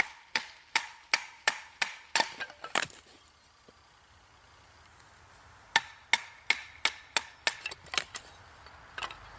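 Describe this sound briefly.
A fixed-blade knife being batoned lengthwise through a thin stick.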